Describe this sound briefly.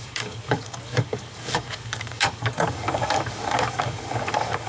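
Irregular light clicks and taps of clear plastic cutting plates and cardstock being handled and stacked by hand on a Cuttlebug die-cutting machine's platform.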